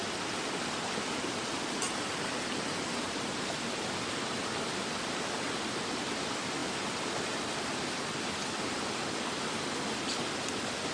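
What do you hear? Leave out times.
Steady rush of flowing water, like a nearby stream.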